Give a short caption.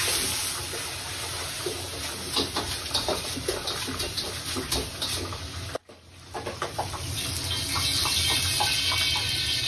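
Stir-frying in a wok: hot oil sizzling and a metal ladle knocking and scraping against the wok as dried chilies and chicken pieces are tossed, over a steady low kitchen roar.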